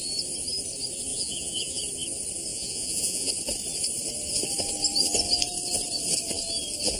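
Crickets chirping steadily in a night-time insect chorus, a thin high texture of many short chirps. About four and a half seconds in, a few faint held low tones come in underneath.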